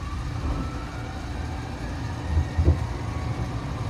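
Tokyu Setagaya Line light-rail car getting under way, heard from inside the car. There is a steady low rumble of wheels and running gear, with a faint whine rising in pitch as it gathers speed. Two short thumps from the wheels come a little before three seconds in.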